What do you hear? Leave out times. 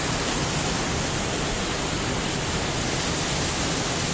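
Steady rain pouring down in a thunderstorm, an even hiss with no breaks.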